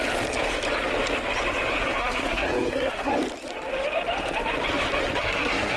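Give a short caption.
Traxxas Rustler 4x4 RC truck's electric motor and drivetrain whining close-up, rising and falling in pitch with the throttle, with short lulls. Knocks and rattles come from the chassis as it drives over roots and loose dirt.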